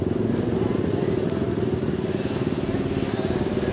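Quad ATV engine running steadily at low throttle, without revving.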